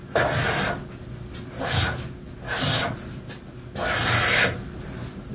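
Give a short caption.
Stanley No. 7 jointer plane, its sole waxed with beeswax, taking four strokes along the edge of a white ash board, each a short hiss of the iron shaving wood.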